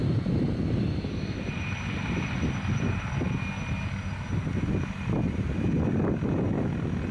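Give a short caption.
MD500 and Mi-2 turbine helicopters running and lifting off: a steady rotor drone under a high, thin turbine whine.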